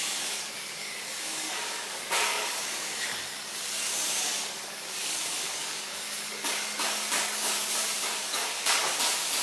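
Hammering on metal in a car body workshop. Sharp blows come two to three a second from about six and a half seconds in, with a single blow earlier, over a steady hiss and low hum.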